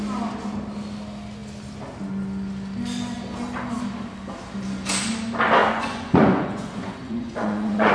The Home Depot Emeryville
The Home Depot, Emeryville